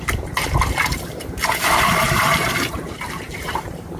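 Rice-washing water being poured into a container of water, splashing in a few spells, the longest about two seconds in.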